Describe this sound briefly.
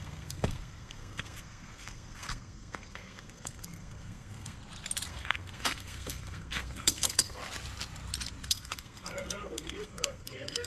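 Tree climber's metal climbing hardware clinking and rope and gloves scuffing on maple bark in scattered, irregular clicks and rustles, with a few brief muffled voices.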